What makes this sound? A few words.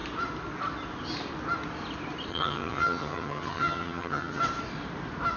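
goose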